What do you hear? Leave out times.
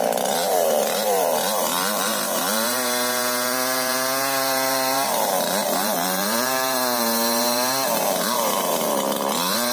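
Stihl chainsaw cutting into a standing tree trunk. The engine pitch swings up and down repeatedly as the chain bites and frees in the wood.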